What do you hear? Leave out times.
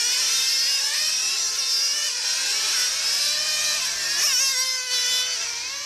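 Several radio-controlled model racing cars lapping a circuit, their small engines screaming at high revs and repeatedly rising and falling in pitch as they accelerate and brake through the corners.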